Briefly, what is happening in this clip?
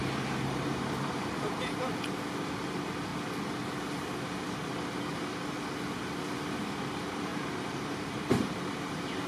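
Road traffic.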